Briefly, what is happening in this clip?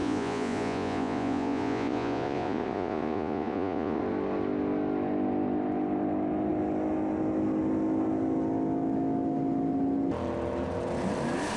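Carbureted, tunnel-rammed V8 of a drag car: a loud rumble at the starting line.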